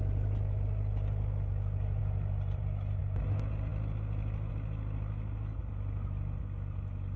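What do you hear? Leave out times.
Ursus C-355 tractor's three-cylinder diesel engine running steadily under load while pulling a disc harrow.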